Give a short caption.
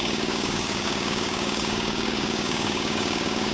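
Homemade table circular saw running steadily, its large blade ripping logs of waru wood.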